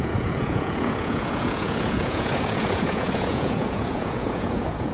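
Outdoor street ambience: a steady rushing noise that swells about two seconds in and eases off near the end.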